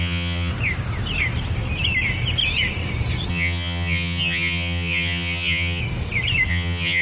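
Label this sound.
birds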